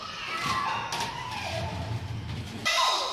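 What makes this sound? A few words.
footsteps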